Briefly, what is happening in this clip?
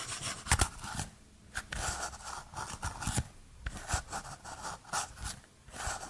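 Small nested plastic cups handled close to the microphone, fingertips tapping and scratching their rims: a steady run of irregular, crisp plastic clicks and scrapes.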